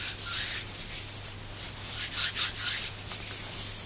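Palms rubbing together in faint, soft swishing strokes: two at the start, then a quicker run of short strokes about two seconds in.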